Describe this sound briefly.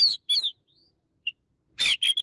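Oriental magpie-robin singing in short, loud phrases with pauses between them. It mixes clear whistled notes, some held and wavering, with harsh chattering calls.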